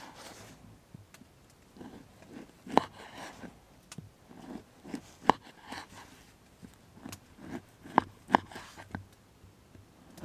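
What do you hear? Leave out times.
Knife cutting a chorizo sausage on a wooden chopping board: irregular sharp taps of the blade striking the board, some in quick runs as the slices are diced, with soft cutting sounds between.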